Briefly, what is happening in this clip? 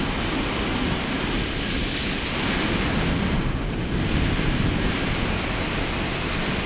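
Wind buffeting the camera's microphone in flight under a tandem paraglider: a loud, steady rushing noise, heaviest in the low end, that swells and eases slightly.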